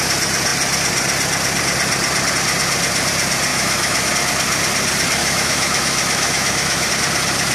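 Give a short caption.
Tractor-driven flywheel chaff cutter running steadily: the tractor engine's drone mixed with the cutter's flywheel and blades chopping straw as it is fed in.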